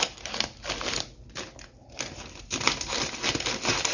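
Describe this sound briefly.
Hands rubbing and tossing oil-moistened semolina in a plastic bowl, a dry gritty rustle.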